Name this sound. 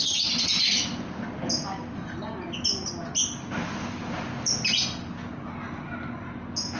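magpie-robin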